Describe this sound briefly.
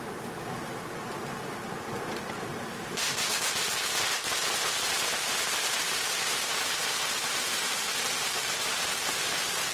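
Ground firework fountain spraying sparks with a steady hiss.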